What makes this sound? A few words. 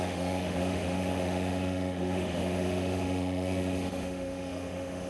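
pocket bike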